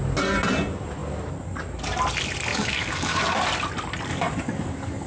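Two sharp clatters of kitchenware about half a second in, then water running at a stainless steel kitchen sink for about two seconds, and another clatter of dishes near the end.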